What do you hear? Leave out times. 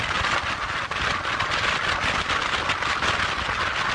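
Steady wind rush over the microphone with the low drone of a motorcycle engine underneath, riding at road speed.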